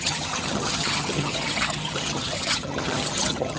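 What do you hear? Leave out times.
Wind buffeting a phone's microphone, a low, uneven rumble.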